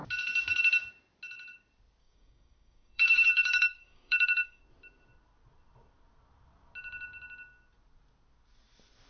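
Smartphone alarm going off in repeated short bright beeps in uneven groups, then falling silent near the end: an alarm labelled "Anti psychotics", the reminder to take antipsychotic medication.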